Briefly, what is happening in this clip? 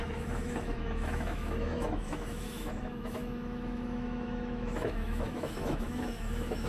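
JCB 3CX backhoe loader's diesel engine running under load, heard from the operator's cab, with a steady hydraulic whine as the backhoe arm works.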